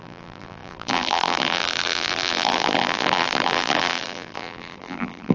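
A homemade push-button dog-treat dispenser's small electric motor starts suddenly and runs with a dense clatter for about three and a half seconds, then trails off into a few scattered clicks.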